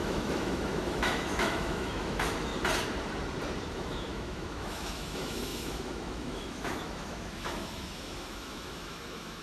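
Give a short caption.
Subway train passing through the station.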